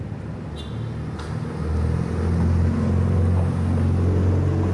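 Motor vehicle engine running with a low, steady hum that grows louder about two seconds in.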